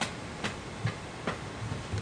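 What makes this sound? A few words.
ticking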